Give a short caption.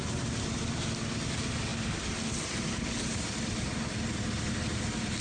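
An engine running steadily at idle, an even low hum, with a few faint clicks over it.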